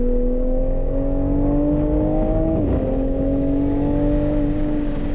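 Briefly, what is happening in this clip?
Toyota MK5 Supra engine pulling hard on a race track, its note climbing steadily.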